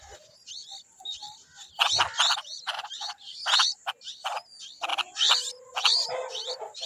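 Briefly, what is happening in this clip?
Bulbul nestlings begging.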